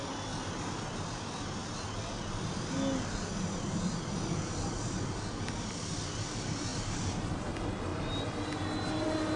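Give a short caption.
3D-printed radio-controlled model plane flying overhead.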